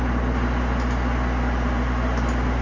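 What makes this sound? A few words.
computer mouse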